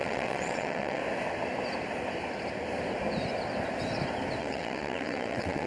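Steady outdoor wind noise rushing on the microphone, with a few faint high chirps about two and a half to three and a half seconds in.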